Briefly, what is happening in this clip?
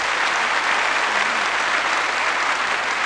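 Large crowd applauding.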